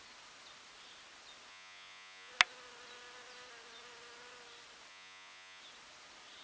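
A honeybee buzzing in flight for about two seconds, starting around two seconds in, its steady hum dropping slightly in pitch partway through. A single sharp click, the loudest sound, comes just as the buzz begins.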